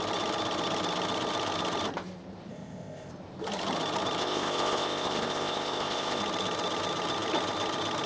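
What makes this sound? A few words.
sewing machine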